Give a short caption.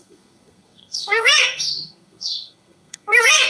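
Indian ringneck parrot calling.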